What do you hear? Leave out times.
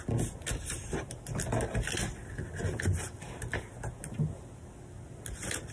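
Paper being folded and creased by hand: faint, scattered crinkles and small taps, coming irregularly.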